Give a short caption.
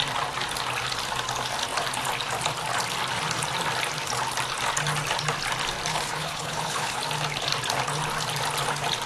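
Tabletop water fountain running: a steady trickle of water spilling from pot to pot and splashing into the basin below.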